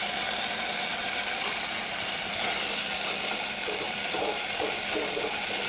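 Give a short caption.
Cubed bacon sizzling steadily as it starts to fry in a saucepan.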